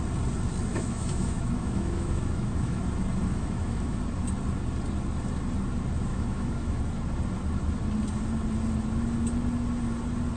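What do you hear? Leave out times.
Scania truck's diesel engine running at low speed, heard from inside the cab as a steady low rumble.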